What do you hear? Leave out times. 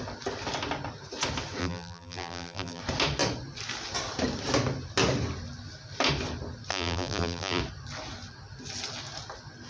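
A wooden spoon stirring chopped leafy greens in a large metal cooking pot: the leaves rustle and the spoon scrapes and knocks irregularly against the pot's sides.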